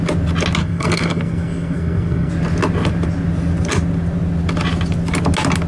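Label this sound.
clicking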